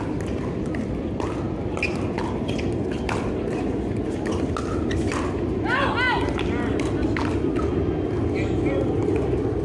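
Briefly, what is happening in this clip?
Voices talking with frequent, irregular sharp pops of pickleball paddles striking balls, over steady low background noise.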